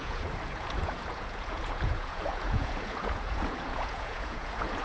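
Wind buffeting the microphone in uneven low puffs over the steady rush of a shallow, rocky river.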